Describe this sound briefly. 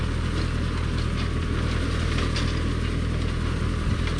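Tractor engine running steadily while pulling a McCormick-Deering grain binder through standing wheat.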